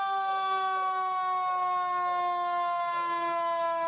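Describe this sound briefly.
Fire engine siren wailing, its pitch falling slowly.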